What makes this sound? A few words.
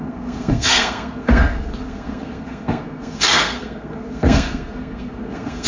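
footsteps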